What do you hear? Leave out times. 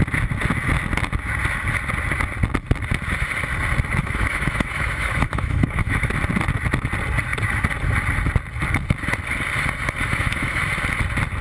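Telemark skis running downhill through powder snow, heard from a camera mounted on the ski: a continuous loud rush of wind and snow over the microphone with a low rumble, dotted with many small knocks and rattles from the ski and binding.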